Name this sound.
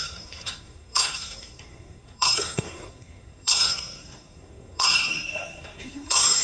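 chime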